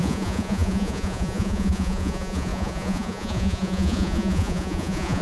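Steady low rumble of city street traffic, with an engine hum underneath and an even hiss over the top.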